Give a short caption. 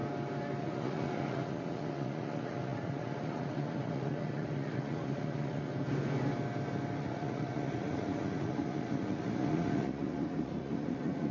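Passenger RORO ferry's diesel engines droning steadily as the ship passes close.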